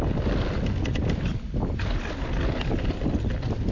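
Wind buffeting the camera microphone over the rumble of mountain-bike tyres rolling on a dirt trail, with a few rattles and clicks from the bike in the first second or so.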